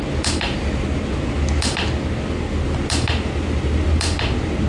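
Plastic mode button on a Verilux battery charger pressed four times, each press a sharp double click as it goes down and comes back up, cycling the charger through its modes. A steady low hum runs underneath.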